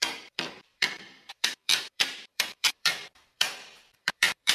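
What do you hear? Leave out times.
Thin walnut bookmatch panels being set down one after another onto a crisscrossed stack on a table saw top.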